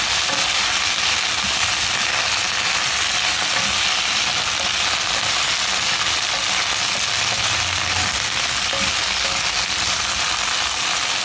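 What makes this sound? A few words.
frying vegetables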